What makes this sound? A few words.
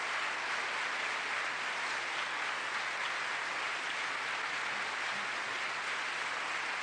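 audience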